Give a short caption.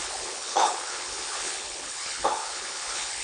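Plastic glider discs sliding under the feet across the floor during plank knee tucks.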